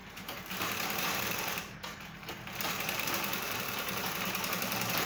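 Black sewing machine on a treadle stand running, stitching a zipper seam into a gown, in steady runs broken by two brief pauses near the start.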